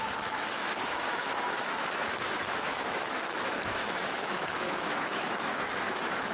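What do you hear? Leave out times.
Audience applauding steadily as a sung number ends, a dense even crackle of many hands clapping.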